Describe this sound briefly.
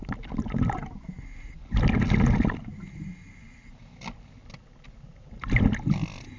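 A diver breathing through a regulator underwater.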